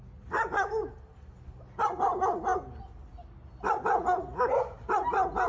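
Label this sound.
dog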